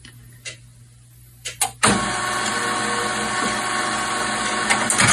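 HP colour printer restarting after a reset to factory defaults. A few faint clicks, then about two seconds in its motors and fan start all at once into a steady whirring hum as it begins initializing.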